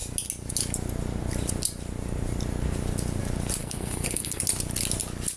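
Cough drop packaging crackling and clicking in the hands as a lozenge is taken out, with scattered crackles near the start, once about one and a half seconds in, and a cluster in the last two seconds, over a steady low hum.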